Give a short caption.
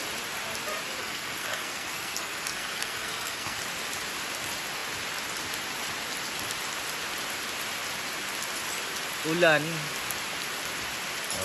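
Steady rain falling, an even hiss with no letup.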